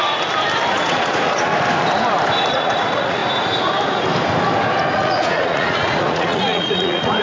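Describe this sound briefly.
Youth indoor volleyball in an echoing hall.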